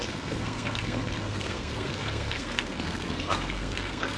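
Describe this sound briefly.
Steady rain with scattered drops ticking, over low, distant rolling thunder.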